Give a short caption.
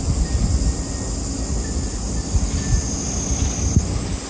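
Steady drone of cicadas, with faint occasional tinkles of glass wind chimes and wind rumbling on the microphone.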